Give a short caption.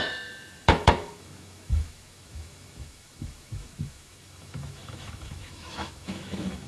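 Handling noises from a coffee-grinder unboxing: gloved hands knocking and clinking a stainless steel grounds container and its plastic lid.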